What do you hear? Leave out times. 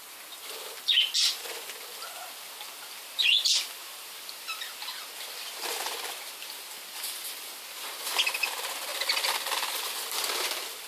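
Budgerigars feeding from outstretched hands: short chirps and brief fluttering of wings as birds land and shift about, scattered irregularly.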